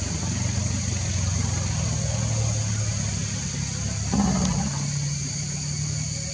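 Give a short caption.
A steady, high-pitched drone of forest insects (cicadas or crickets) runs throughout.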